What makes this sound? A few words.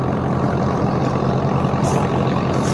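engine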